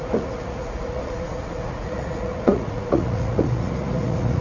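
A stylus tapping on an interactive whiteboard screen while writing: one light tap near the start and three more in quick succession past halfway, over a steady low hum that grows a little louder after about three seconds.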